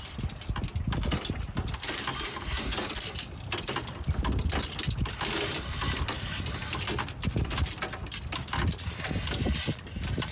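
Fishing reel being cranked, its gears giving off irregular mechanical clicking, over a low rumble of wind on the microphone.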